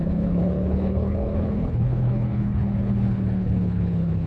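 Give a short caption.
Yamaha MT naked motorcycle engine on the road, its revs rising and falling again and again through the bends.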